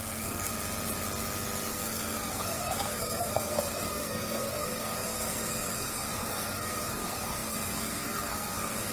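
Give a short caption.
An ultrasonic tank system running in a water-filled plastic container, with a small motor-driven circulation pump: a steady hiss carrying many steady tones.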